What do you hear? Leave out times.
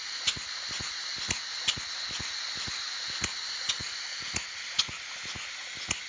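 Half-scale Gardner size 0 hot-tube gas engine running slowly on propane under hit-and-miss governing: a steady hiss, a quick light clatter of the valve gear, and sharp cracks at uneven intervals, often in pairs, where it fires only when the inertia governor lets gas in.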